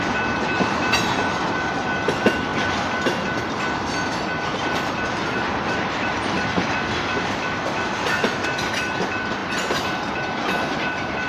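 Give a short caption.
Freight train of tank cars rolling through a grade crossing, its wheels rumbling and clacking over the rail joints.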